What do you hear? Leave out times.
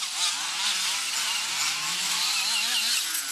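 Several radio-controlled off-road model buggies with small two-stroke engines racing. Their high-pitched engines rev up and down over and over, overlapping one another.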